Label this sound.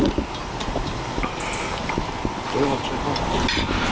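camera handling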